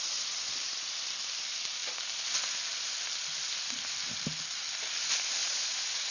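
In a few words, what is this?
frying fish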